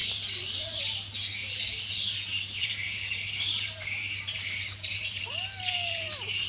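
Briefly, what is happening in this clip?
Steady high chirring of birds and insects, over a low steady hum.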